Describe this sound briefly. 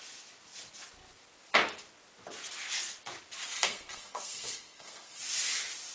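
A large vinyl wrap sheet being handled and smoothed onto a wooden cornhole board: rustling of the sheet with a few sharp knocks and taps.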